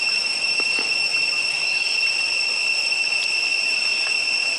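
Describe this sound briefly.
Insects droning in the trees: a steady, high-pitched whine held at two unchanging pitches. Faint scattered clicks sound through it.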